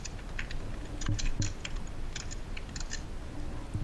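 Typing on a computer keyboard in short runs of quick key clicks, with two deeper knocks about one and a half seconds in. The typing stops shortly before the end.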